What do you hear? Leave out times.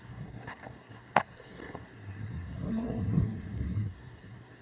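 Low, uneven rumbling on a handheld phone microphone.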